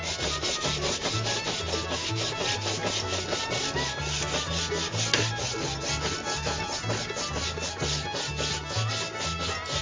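Sandpaper rubbed by hand along a glued bamboo rod blank in quick, even back-and-forth strokes, rasping steadily as excess glue is taken off and the blank is smoothed.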